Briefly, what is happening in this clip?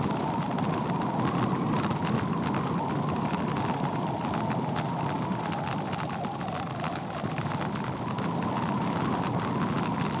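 Wind rushing over the microphone and tyres rolling on a dirt road as a bicycle coasts downhill at speed, with a steady stream of small rattles and clicks from the bike.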